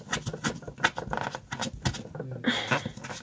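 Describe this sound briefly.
Paper tissue scratching and rustling against fingernails: a run of many small, irregular scratches.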